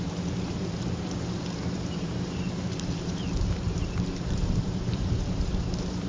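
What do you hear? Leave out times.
Steady rain falling, an even hiss with a few faint drop ticks, over a constant low hum.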